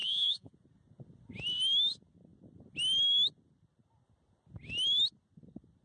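A person whistling four loud, rising whistles of about half a second each, spaced a second or more apart: calls to farm dogs working livestock.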